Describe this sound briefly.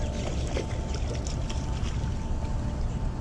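Clothing rubbing and rustling against a body-mounted camera's microphone: a steady low rumble with many small scattered clicks.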